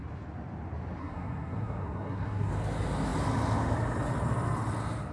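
A motor vehicle passing close by: engine hum and road noise swell to a peak about halfway through, then fade away.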